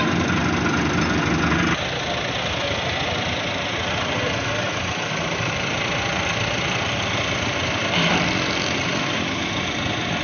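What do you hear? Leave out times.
Massey Ferguson 385 tractor's diesel engine running steadily as it drives down off a low-bed trailer.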